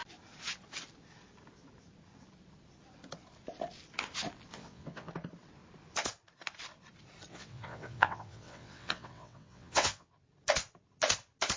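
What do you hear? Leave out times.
Woodworking tool sounds in sequence.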